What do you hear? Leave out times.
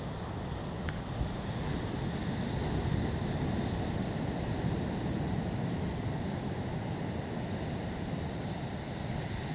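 Ocean surf breaking and washing onto a sandy beach: a steady rushing noise that swells a little now and then, with wind buffeting the microphone.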